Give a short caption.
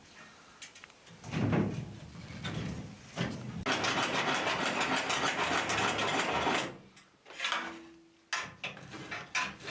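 Split firewood knocking and clattering against the metal firebox of a wood-burning kitchen range as the fire is fed by hand. There are scattered sharp knocks and clicks throughout.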